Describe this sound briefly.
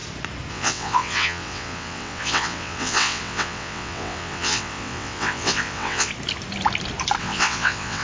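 Wood campfire crackling, with irregular sharp snaps and pops.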